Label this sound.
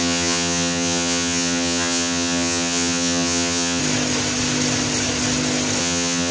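coffee roaster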